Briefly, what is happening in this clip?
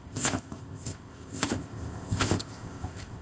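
Chef's knife slicing cucumber and carrot on a stainless steel cutting board.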